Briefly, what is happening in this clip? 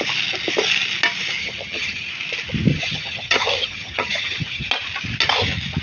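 Potatoes and dry fish frying and sizzling in a metal wok (kadai), with a metal ladle stirring and clicking against the pan many times.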